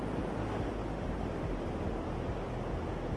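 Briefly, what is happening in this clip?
Ocean surf breaking and washing up a sandy beach, with wind rumbling on the microphone.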